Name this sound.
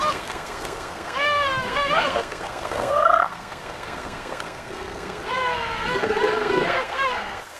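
elephant seal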